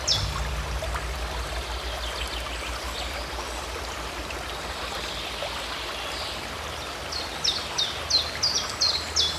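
Nature ambience: a steady rush of running water, with a bird giving short downward chirps, about four a second, over the last few seconds.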